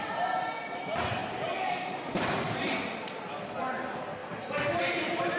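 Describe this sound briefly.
A basketball bouncing a few times on a hardwood gym floor, each thud echoing in the hall, over steady chatter from spectators and players.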